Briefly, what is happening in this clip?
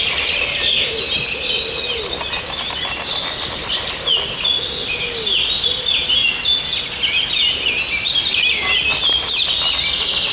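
Many small birds chirping and twittering without a break, with a lower, fainter warble beneath.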